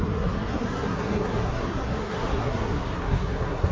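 Steady rushing wind noise buffeting the microphone of a moving e-bike, heaviest in the low end and unbroken throughout.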